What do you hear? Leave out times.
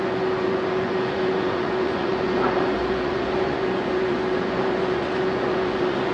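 Steady machine drone with one constant hum in it, even in level and unchanging in pitch.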